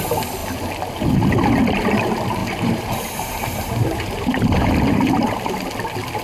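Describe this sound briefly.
Scuba diver breathing through a regulator, heard underwater.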